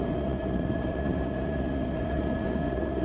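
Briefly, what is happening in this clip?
Turbine helicopter hovering low to the ground, a steady turbine whine over the rotor and engine noise.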